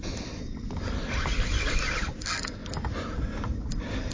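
Van Staal 50-size spinning reel being cranked, its gears and rotor whirring in uneven bursts as it winds in line. The reel is working under the heavy load of a big barracuda.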